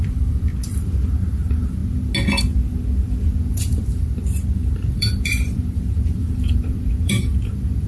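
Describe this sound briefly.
Metal fork clinking and scraping on a ceramic plate while eating, short sharp clinks at irregular intervals. Under it runs a steady low hum.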